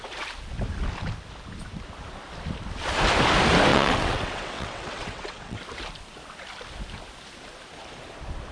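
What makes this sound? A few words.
waves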